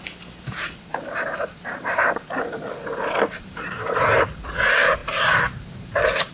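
Black fine-tip pen drawing on sketchbook paper: a run of faint, short scratchy strokes with brief pauses between them, as leaf outlines are traced over.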